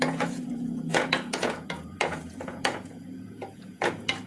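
Wooden spatula knocking and scraping against a nonstick pan while stirring sliced onions frying in oil: faint, irregular knocks a few times a second.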